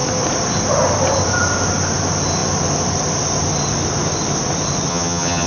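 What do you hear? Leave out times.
Summer insects droning steadily and high, with a faint chirp repeating at an even pace, a few short bird calls, and a low steady hum underneath.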